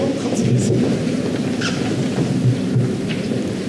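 Low murmur of an audience talking quietly and shifting about in a hall, with a few dull thumps.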